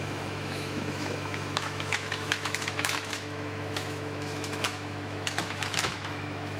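A steady low hum with irregular sharp clicks and light taps between about one and a half and six seconds in.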